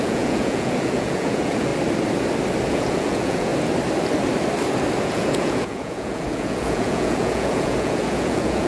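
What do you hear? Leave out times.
Steady rushing of a shallow river flowing over a gravel bed.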